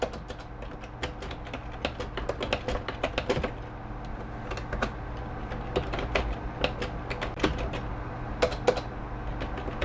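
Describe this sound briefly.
Typing on a computer keyboard: irregular runs of quick key clicks with short pauses between them, over a steady low hum.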